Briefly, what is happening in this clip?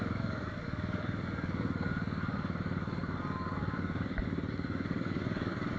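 ATV engine running as the quad rides along a muddy trail, its pitch rising and falling with the throttle.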